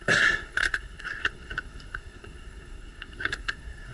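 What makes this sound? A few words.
shed door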